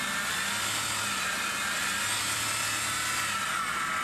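2010 Dodge Grand Caravan minivan engine running, a steady low hum under a higher whine that dips in pitch near the end and rises again.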